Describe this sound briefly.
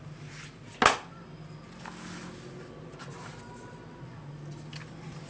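Glossy magazine being handled on a tiled floor: paper rustles as it is opened and its pages are turned.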